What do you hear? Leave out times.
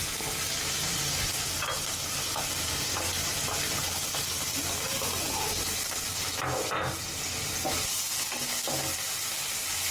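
Chopped onions sizzling steadily in hot oil with mustard seeds and spices, the frying stage of a tadka. A wooden spatula stirs them, knocking and scraping against the non-stick pan a few times.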